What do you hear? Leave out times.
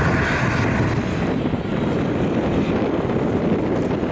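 Boeing 737-700's CFM56-7B turbofan engines running as the jet taxis close by.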